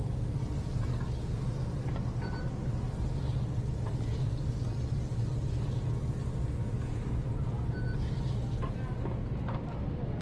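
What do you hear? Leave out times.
Sausage patties sizzling on a flat-top grill, with metal spatulas scraping the grill as they are lifted off. A steady low drone from the kitchen's hood and grill equipment runs underneath.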